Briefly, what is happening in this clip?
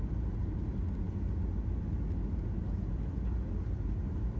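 Steady low rumble of airflow and CFM56 engine noise inside the cabin of a Boeing 737-800 during its descent, heard from a window seat over the wing.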